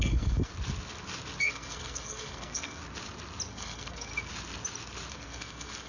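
Handling noise from a heavy metal clamp being turned in gloved hands: a run of low thumps and rustling in the first second, then scattered faint high squeaks and ticks.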